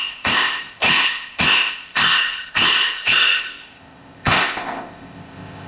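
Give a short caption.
Hand hammer striking a steel driveshaft held in a bench vise.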